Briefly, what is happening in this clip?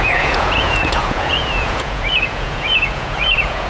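Turkey calling.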